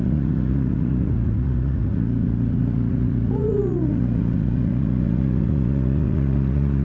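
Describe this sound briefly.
Buell Lightning's 1203cc air-cooled V-twin running through its dual exhaust pipes while riding.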